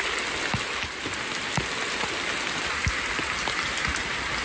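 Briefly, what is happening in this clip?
Steady rain falling on a tarp: an even hiss with scattered single drops ticking sharply on it.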